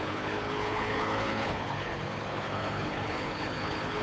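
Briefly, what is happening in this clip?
Mosler Super GT race car's V8 engine at full throttle, heard from on board, rising in pitch as the car accelerates hard.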